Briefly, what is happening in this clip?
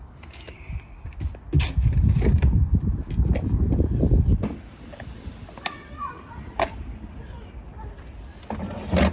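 Wind buffeting the microphone in irregular low gusts, with scattered sharp clicks and knocks of plastic deck pedestals being handled and set down on stone paving.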